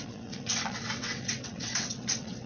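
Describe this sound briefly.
Kitchen handling clatter: a few short, sharp clicks and clinks of a utensil and plastic containers at a blender cup.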